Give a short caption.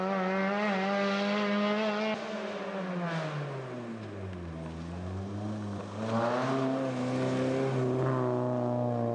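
Suzuki Swift rally car's engine driven hard on a gravel stage, its pitch climbing through each gear and dropping on upshifts and when lifting and braking for corners.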